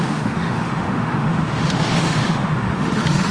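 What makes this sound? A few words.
waves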